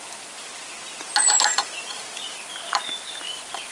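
A few sharp clicks from an air rifle scope's elevation turret being turned: a quick cluster of three or four about one and a half seconds in, then a single click near three seconds.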